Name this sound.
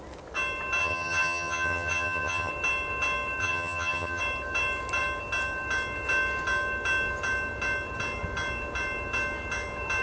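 crossing bell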